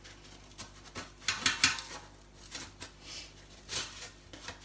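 Slotted spatula scraping and knocking against a perforated non-stick air fryer basket in scattered clicks and scrapes, busiest about one and a half to two seconds in, as pastry stuck to the bottom of the basket is pried loose.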